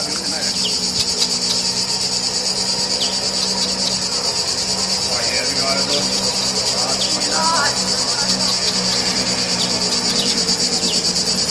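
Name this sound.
insects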